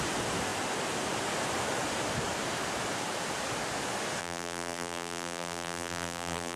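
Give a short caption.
Caribbean Sea surf breaking on a rocky shore.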